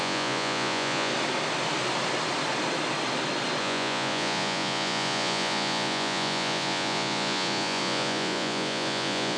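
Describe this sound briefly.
Steady roar of jet engine and airflow inside the cockpit of a two-seat Skyhawk jet in cruise, with a faint high whine that comes and goes.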